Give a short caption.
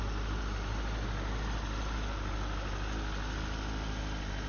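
Kawasaki ZZR1400's inline-four engine idling steadily, with no revs.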